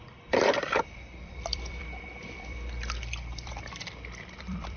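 A single loud splash in a bucket of water as a small die-cast toy car goes in, then faint drips and small water sounds.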